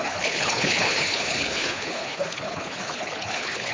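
Sea water splashing and lapping close by as a swimmer moves through shallow water, a little louder about a second in, with faint distant voices of bathers.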